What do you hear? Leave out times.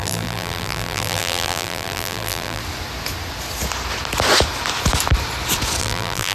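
Gloved hands working a silicone coolant hose onto the glass water nipple of a CO2 laser tube.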